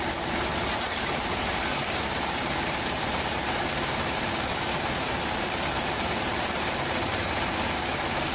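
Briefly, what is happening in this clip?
Mitsubishi Colt dump truck's diesel engine running steadily with its tipper bed raised after dumping rocks.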